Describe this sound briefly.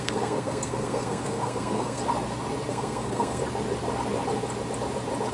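Aquarium filter water bubbling and trickling steadily and faintly, with a low hum under it and scattered tiny clicks.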